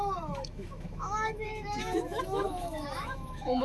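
Young children's high-pitched voices chattering, over a steady low background rumble.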